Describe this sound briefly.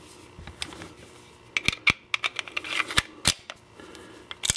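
About ten short, sharp metallic clicks and snaps, some close together in pairs: a snap cap being pressed into a Model 1911 magazine and the magazine being pushed into the pistol's grip.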